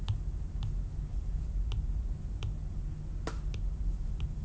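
Light, irregular taps on an iPad's glass touchscreen as small shapes are drawn, about seven in all, over a steady low hum.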